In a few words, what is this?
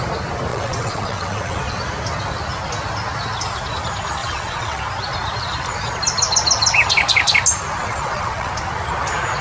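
nightingale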